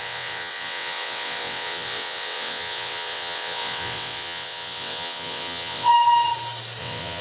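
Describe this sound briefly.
Steam locomotive standing in steam, with a steady hiss of escaping steam.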